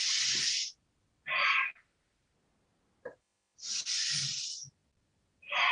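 A woman's slow, deliberate yoga breathing, heard close to the microphone. There are two cycles about four seconds apart, each a longer airy breath followed by a shorter one.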